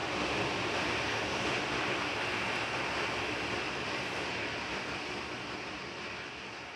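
Jet noise from an Airbus A380's four Engine Alliance GP7200 turbofans at takeoff power, a loud, dense rushing sound as the plane lifts off and climbs away. The sound fades away over the last couple of seconds.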